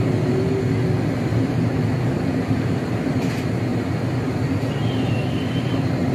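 Batter-coated fish pieces deep-frying in a large karahi of hot oil: a steady, dense sizzle.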